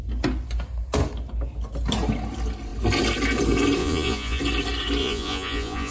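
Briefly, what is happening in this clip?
A toilet flushing.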